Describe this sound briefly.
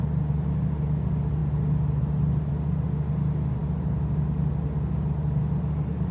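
Steady low background hum with no distinct events: the room's machine noise, running evenly throughout.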